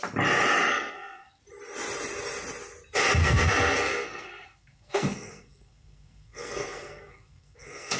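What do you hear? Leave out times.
A man breathing hard and deeply.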